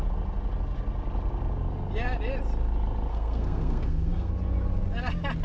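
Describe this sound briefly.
Honda four-cylinder engine accelerating hard at full throttle.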